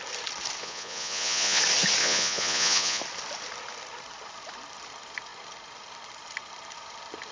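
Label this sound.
water splashing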